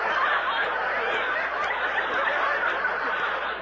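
Studio audience laughing, a loud, dense wave of crowd laughter from an old radio broadcast recording.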